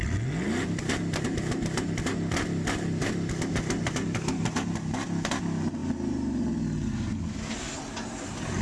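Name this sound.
truck engine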